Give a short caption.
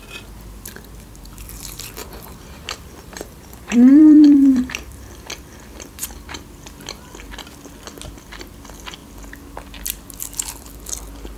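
Close-up chewing of grilled kebab meat: soft wet mouth sounds with many small clicks.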